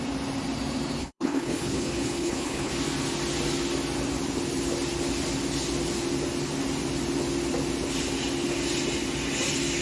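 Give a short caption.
Heavy-duty Hankook PROTEC-9NC CNC lathe running with a steady hum, as in heavy turning of a steel shaft.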